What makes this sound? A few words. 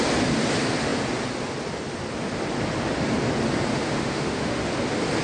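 sea waves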